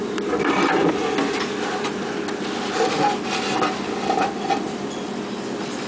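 Scattered soft rustles and taps from the camera being handled, over a steady low hum.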